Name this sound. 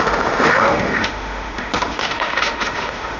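skateboard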